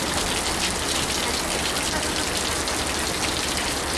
Siegburg, Deutschland - Starkregenschauer / Heavy rain
Starker Regenschauer in Siegburg auf dem Markt unter der Markise eines Cafés.
Heavy rain in Siegburg on the market under the awning of a café.